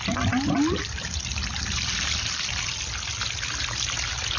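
Water spraying and splashing out of the open PVC cleanout ends of a septic field's pressure laterals, a steady hiss, as the lines are flushed to clear soil particles and debris from the piping.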